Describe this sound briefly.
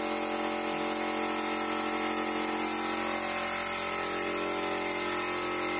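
Small portable piston air compressor running steadily, with the hiss of a compressed-air spray gun spraying PU wood polish.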